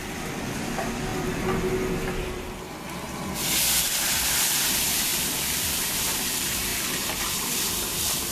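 Gas burner running under a wok of hot oil. About three and a half seconds in, boiled, marinated chicken pieces are tipped in from a steel plate and the oil breaks into a loud, steady sizzle that holds to the end.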